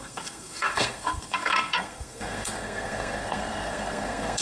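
Light clicks and taps of a carbon-fibre rear hugger being handled and offered up against a motorcycle swingarm, several in quick succession in the first half, then a few single clicks.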